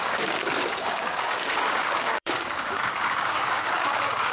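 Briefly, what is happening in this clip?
Water from a hose splashing into a metal basin full of live snails while hands rub and stir them, the shells clacking and knocking against each other in several sharp bursts.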